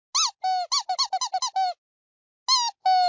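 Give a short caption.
A dog's squeaky toy squeezed again and again in quick runs of short squeaks, each squeak an arching rise-and-fall in pitch, with short silent pauses between the runs.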